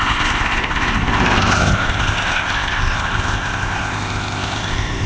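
Massey Ferguson 385 tractor's diesel engine running steadily at idle, with a slight swell about one and a half seconds in.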